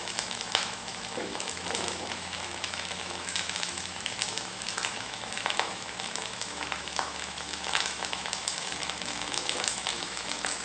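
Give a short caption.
Sun-dried leftover-rice badi deep-frying in hot oil in an aluminium kadhai: a steady sizzle full of sharp crackling pops as they puff up, while a wooden spatula turns them in the oil.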